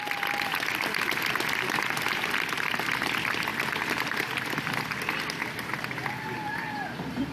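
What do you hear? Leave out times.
Audience applauding.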